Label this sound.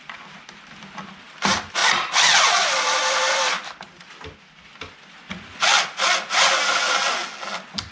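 impact driver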